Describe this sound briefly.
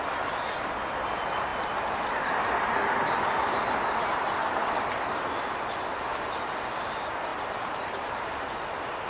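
Steady rush of distant traffic, slowly swelling and fading.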